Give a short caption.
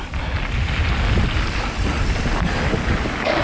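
Wind buffeting the camera's microphone as a mountain bike descends a dirt forest trail. The tyres rumble over the ground and the bike knocks and rattles over bumps.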